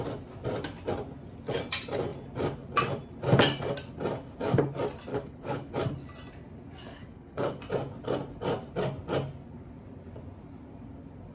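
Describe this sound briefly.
A lemon's rind being grated on a handheld metal rasp grater resting on a plate.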